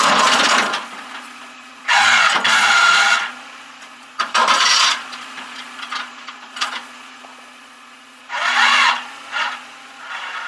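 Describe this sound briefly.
A tow chain and its hooks clinking and rattling against the aluminum deck of a rollback tow truck as the chain is hooked to a minivan, over a faint steady hum.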